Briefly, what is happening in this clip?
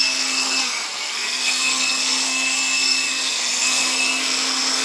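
Handheld electric air blower running with a steady motor whine.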